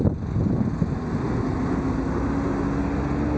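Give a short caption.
City street traffic: cars and buses passing with engines running and tyre noise.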